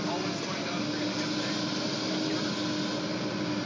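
Excavator's diesel engine running steadily under load, with one constant droning tone, as the machine lifts a heavy chunk of brick and concrete.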